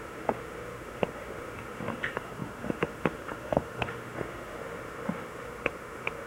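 Small plastic toy pieces being handled: a run of irregular sharp clicks and taps, about a dozen, over a faint steady hum.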